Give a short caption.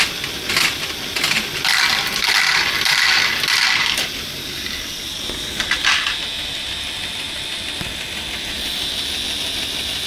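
LEGO train loader's geared-down motor and gear train running with a steady whine.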